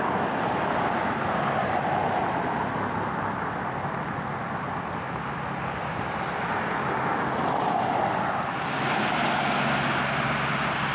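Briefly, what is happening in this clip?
Aircraft engines, loud and close. First comes a steady drone made of many even tones. This cuts off abruptly to a helicopter flying overhead, a more even rushing sound.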